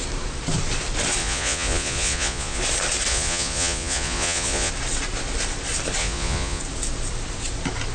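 Paper shop towel rubbing and wiping small fishing-reel parts clean of old grease and dirt: faint, scratchy rustling with scattered light taps.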